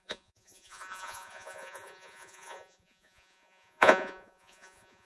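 Tea being poured from a teapot, a splashing pour lasting about two seconds. About three and a half seconds in comes a sudden loud sound that dies away within half a second.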